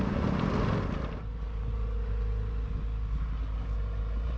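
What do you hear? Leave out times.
Jeep Wrangler Rubicon 4xe plug-in hybrid crawling over sandstone ledges.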